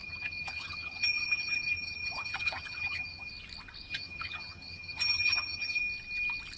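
Tingsha cymbals struck together twice, about four seconds apart, each strike ringing on in a long high tone that never quite dies away. Under them runs a faint scatter of trickling, downward-sliding sounds like dripping water.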